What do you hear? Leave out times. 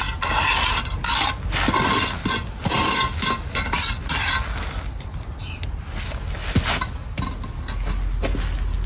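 Steel brick trowel scraping and pushing gritty stone dust along a screed rail in quick repeated strokes.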